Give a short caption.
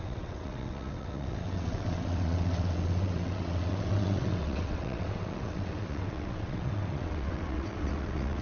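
Low, steady drone of propellers and turboprop engines from a formation of Canadair CL-415 water bombers and a Dash 8 Q400 passing overhead.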